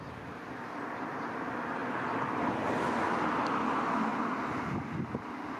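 A vehicle passing on a nearby road: a rushing noise that swells through the middle and fades toward the end.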